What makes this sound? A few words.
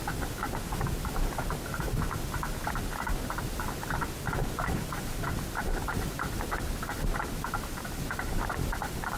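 horse hooves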